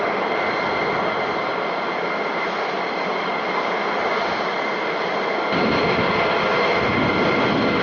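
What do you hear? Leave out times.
Military jet engines running on a flight line: a steady, loud turbine rush with a high, even whine.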